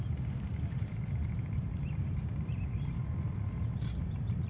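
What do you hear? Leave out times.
Outdoor marsh ambience: a steady high-pitched hum over a low rumble.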